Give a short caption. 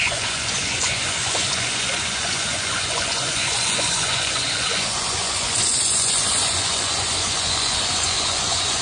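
Shallow stream water trickling steadily.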